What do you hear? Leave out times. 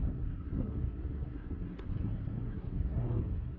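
Wind buffeting the microphone of a camera on a moving bicycle: a loud, uneven low rumble.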